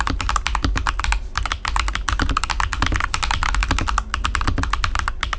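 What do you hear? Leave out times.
Continuous fast typing on a stock, pre-built full-size mechanical keyboard with factory tactile switches: a dense clatter of keystrokes.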